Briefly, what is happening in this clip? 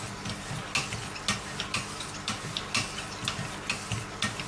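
Wicked Edge guided knife sharpener's hand-held stones being stroked along a steel blade, each stroke giving a short tick or scrape.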